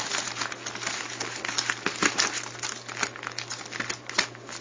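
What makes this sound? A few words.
puppy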